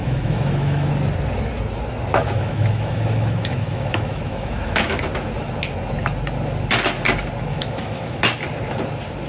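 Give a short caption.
Shellfish shells clicking and clacking at irregular intervals as they are handled, opened with kitchen scissors and set down on a plastic cutting board.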